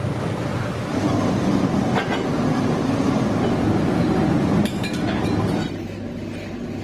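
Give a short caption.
Metal press moulds clinking and knocking as they are handled, a series of sharp strikes over a steady machine hum, with a louder stretch of rushing noise later on.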